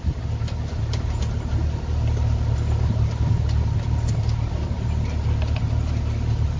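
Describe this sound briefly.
A boat's outboard motor running at idle speed through a no-wake zone, a steady low drone.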